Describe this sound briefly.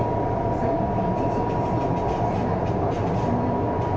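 Foshan Metro Line 3 train running between stations, heard inside the carriage: a steady rumble of wheels and running gear with a steady high tone over it and light irregular clicks.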